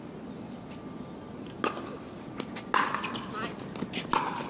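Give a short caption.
Pickleball paddles hitting a hard plastic pickleball in a rally.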